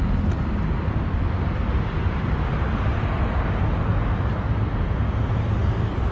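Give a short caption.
Steady road traffic noise from cars, scooters and auto-rickshaws on a busy multi-lane road, with vehicle horns honking.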